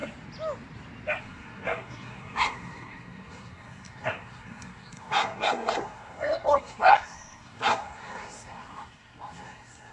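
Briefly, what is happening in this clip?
A dog giving short barks and yips while it bites and tugs on a training sleeve.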